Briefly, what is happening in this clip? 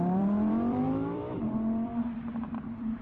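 Audi R8 V10 Spyder's naturally aspirated V10 accelerating hard.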